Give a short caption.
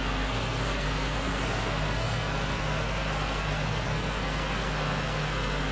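Old Ford tractor's diesel engine running steadily, pulling and driving a feeder wagon that is putting out feed along a cattle barrier.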